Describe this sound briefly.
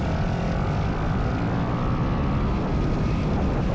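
Kawasaki KX250 dirt bike engine running while riding, its pitch rising and falling over and over as the throttle opens and closes.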